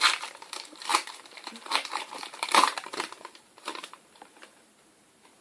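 Foil trading-card packet crinkling in the hands as it is opened and the cards are pulled out. It makes a run of sharp, irregular crackles that die away for the last two seconds.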